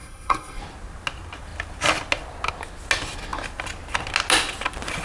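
Hard plastic clicks and knocks, roughly one a second, as pieces of a BMW E39 rear-door sunshade housing are handled and pressed back into place. A sharp snap near the end is the loudest.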